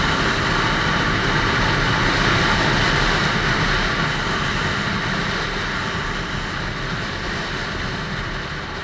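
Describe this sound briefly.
Lexmoto ZSX-F motorcycle engine accelerating up through the gears.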